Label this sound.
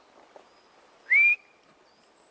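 human whistle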